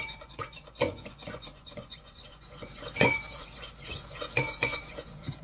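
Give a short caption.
Silver teaspoon stirring honey, water and salt in a glass bowl to dissolve the honey, scraping against the glass with several ringing clinks.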